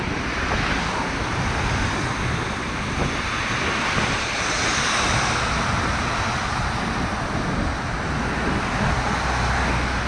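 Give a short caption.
Wind buffeting the microphone of a bicycle-mounted GoPro while riding, a steady low rumble, mixed with road noise and traffic on the road alongside.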